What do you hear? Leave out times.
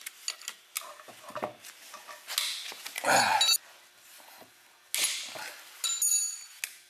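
Wrench clinking and knocking on a Nissan Z32 manual transmission's casing as its 14 mm case bolts are undone.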